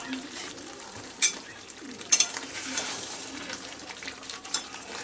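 Metal spatula stirring a thick simmering curry in a steel kadai, over a faint sizzle. A couple of sharp clicks of the spatula against the pan come about a second and a half and just over two seconds in.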